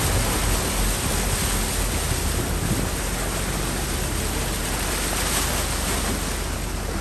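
Steady loud rushing of muddy floodwater churned by a diesel SUV's front wheel as it creeps through a flooded street in the rain, with a low rumble beneath. It cuts off abruptly near the end.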